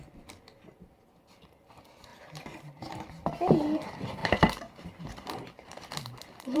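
Cardboard pizza boxes being handled and closed, with crinkling and rustling of packaging and scattered light knocks. It goes almost quiet for a moment about one and a half seconds in.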